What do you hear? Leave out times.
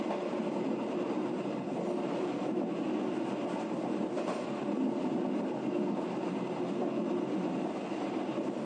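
Penataran local passenger train running along the track, heard from the back of the last carriage: a steady rumble of wheels on rail, with a few sharper clicks over rail joints.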